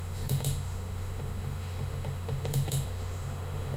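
A few faint, short clicks from computer controls as photos are paged through: two quick pairs and a single click near the end. A low steady hum runs underneath.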